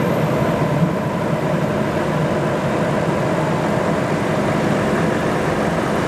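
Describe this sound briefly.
Diesel engines of heavy silage machinery running steadily: a wheel loader, Claas tractors and a tipper truck working at a maize silage clamp.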